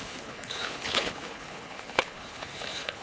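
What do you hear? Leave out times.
Food prep on a wooden cutting board: soft rustling as food is handled, with a few sharp taps of a knife on the board as tofu is cut into cubes.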